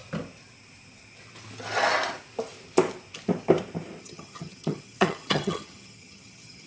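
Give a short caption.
Utensil knocking and scraping against a glass bowl while stirring a thick carrot and curd-cheese mixture.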